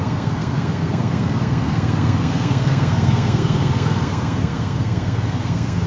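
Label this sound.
rumble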